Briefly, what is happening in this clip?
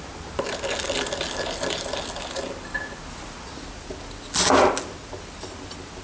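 A wide-bladed cleaver slicing scallions on a wooden cutting board.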